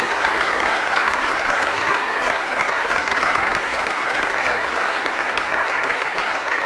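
Audience applauding steadily, a dense patter of many handclaps.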